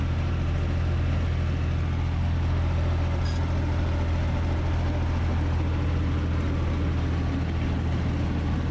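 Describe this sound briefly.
UTB 445 tractor's four-cylinder diesel engine running steadily, heard from inside the cab.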